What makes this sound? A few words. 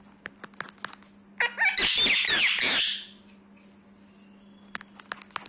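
parrot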